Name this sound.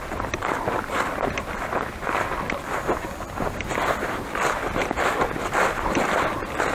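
footsteps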